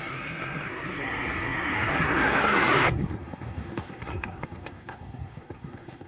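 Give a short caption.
Hooves of a ridden two-and-a-half-year-old colt clip-clopping steadily on an asphalt road.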